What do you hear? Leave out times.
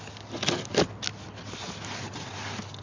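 Large cardboard shipping box being handled, tilted and turned on a table: scattered scrapes, knocks and crinkles of cardboard.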